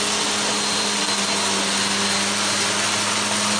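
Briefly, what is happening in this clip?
Corded bagless upright vacuum cleaner running steadily on carpet, its motor hum shifting slightly in pitch as the head moves, with a very light crunch and a few faint ticks of fine dirt being sucked up.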